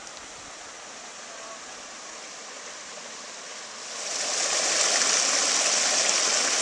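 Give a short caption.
Shallow mountain creek flowing over rocks, a steady rush of water.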